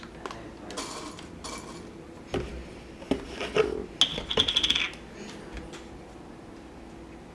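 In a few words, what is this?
cereal pouring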